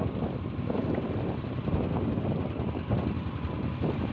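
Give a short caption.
Outrigger fishing boat's engine running steadily under way, mixed with wind and choppy water splashing against the hull.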